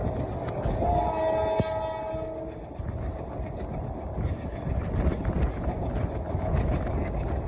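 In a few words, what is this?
train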